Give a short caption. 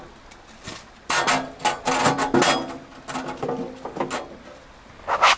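Sheet-metal wood stove parts clattering and scraping as they are handled, in two spells with a ringing metallic note through them.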